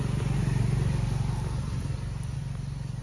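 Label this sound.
vehicle engine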